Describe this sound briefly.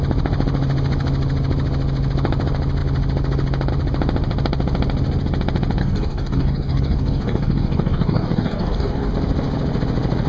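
Helicopter in flight with its doors off: steady rotor and engine noise mixed with wind rushing through the open cabin.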